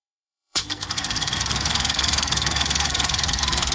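Film projector running: a sharp click about three-quarters of a second in, then a fast, even mechanical clatter that holds steady.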